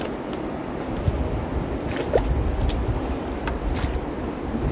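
Shallow river water of the North Fork of the Virgin River running steadily over a rocky bed, with a few short clicks scattered through it.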